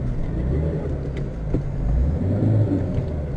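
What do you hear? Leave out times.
Fiat Tipo 1.9 TD's four-cylinder turbodiesel engine revving up and dropping back again and again.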